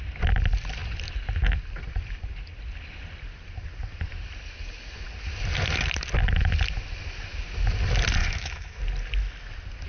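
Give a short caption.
Sea kayak punching through breaking surf in strong wind: a steady low rush of wind and choppy water, broken by a series of loud splashes as waves and paddle strokes slap water against the hull and over the bow.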